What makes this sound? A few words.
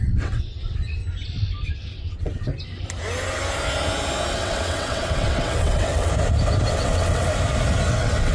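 heat gun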